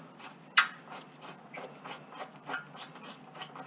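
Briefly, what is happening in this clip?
Irregular clinks, taps and scrapes of hand tools working on scrap metal.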